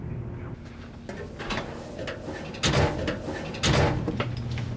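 Light clicks and knocks of things being handled at an office desk, with two louder thumps about a second apart midway.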